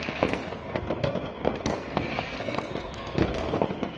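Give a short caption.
Many fireworks and firecrackers going off across a city, near and far: a continuous crackle of bangs and pops.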